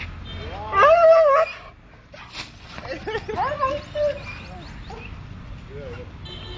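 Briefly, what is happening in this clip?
German Shepherd whining and yelping in excitement at greeting its returning owner.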